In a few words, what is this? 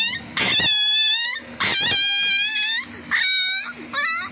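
puppy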